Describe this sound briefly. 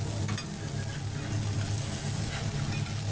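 Beef burger patties sizzling on a flat-top griddle, with a few scrapes of a metal spatula against the steel and a low steady hum underneath.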